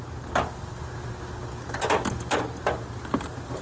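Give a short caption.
Insulated hookup wires being handled and pulled from a coil: scattered light rustles and small clicks.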